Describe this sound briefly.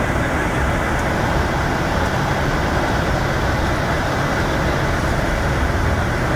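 Steady low rumble of a bus's engine and tyres at motorway speed, heard from inside the passenger cabin, with a faint high steady whine.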